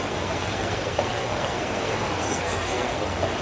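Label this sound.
bird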